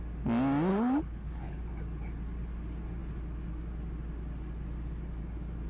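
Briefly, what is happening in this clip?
A steady low rumbling hum.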